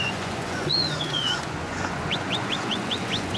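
Bird calls: two clear, high whistles that each fall in pitch, then a quick run of short rising chirps, about four a second, near the end.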